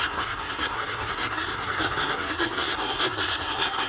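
Model trains running on a layout: a steady rushing rumble with a low hum and a rapid run of light clicks.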